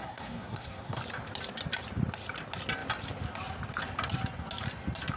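Kitchen knife chopping set jelly into small cubes in a stainless-steel bowl, the blade tapping against the metal bowl in quick irregular taps, a few a second.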